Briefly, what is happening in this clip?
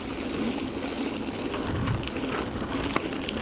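Mountain bike riding a dirt singletrack: tyres running over the rough trail and the bike rattling with many small knocks over bumps, with wind noise on the microphone throughout.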